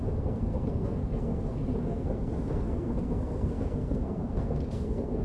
inside the platform in front of the singing escalators.